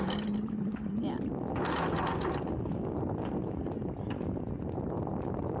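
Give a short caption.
Anchor windlass on a Jeanneau 50 DS working the chain to dip the mud-clogged anchor back into the sea and wash it clean.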